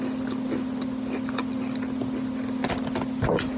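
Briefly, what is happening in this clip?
Chewing a bite of a Kit Kat wafer bar: a run of faint crisp crunches.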